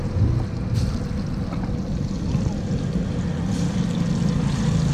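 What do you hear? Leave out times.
Urad dal vadas (minapa garelu) sizzling and bubbling as they deep-fry in a large wok of hot oil. The hiss grows louder for a moment a few times, over a steady rumble of street traffic.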